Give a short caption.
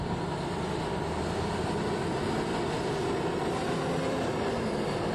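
Diesel engines of heavy-haulage prime movers pulling an oversize load as they pass close, with a dense steady road noise and engine pitch dipping and rising.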